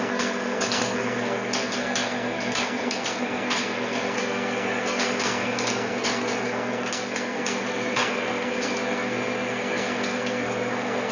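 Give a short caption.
Metal lathe running with a boring bar taking a cut inside a sprocket bore.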